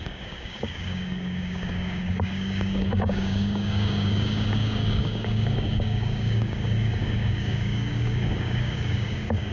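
Motorboat engine running under way, a steady drone that grows stronger about a second in. Several sharp knocks cut through it as the hull slaps the waves, the loudest about three seconds in.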